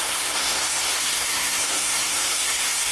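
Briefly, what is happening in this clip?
Oxy-fuel cutting torch hissing steadily as its cutting jet burns through the thick steel of an excavator bucket ear, throwing sparks.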